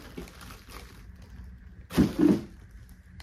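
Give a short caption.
Clear plastic storage boxes being handled and stacked: hollow plastic knocks and thunks mixed with the rustle of plastic wrapping.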